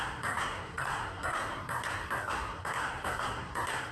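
Table tennis rally: the celluloid-type ball clicks sharply off the rackets and bounces on the table about every half second. One racket is faced with a DHS Hurricane 8-80 rubber being tried for the first time.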